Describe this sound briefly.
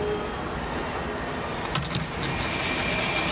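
Car assembly-plant floor noise: a steady mechanical hum of the line.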